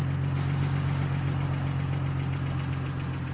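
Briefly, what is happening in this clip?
Nissan 350Z's 3.5-litre V6 breathing through an Injen SES cat-back exhaust with a resonated X-pipe.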